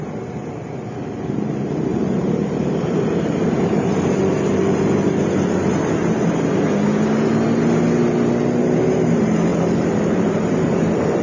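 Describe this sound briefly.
Vehicle engine and road noise while travelling in traffic.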